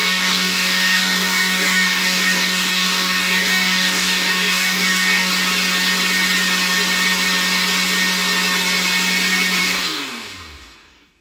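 Countertop blender blending oats and water, its motor running at one steady speed. It is switched off about nine and a half seconds in, and the motor's pitch falls as it winds down.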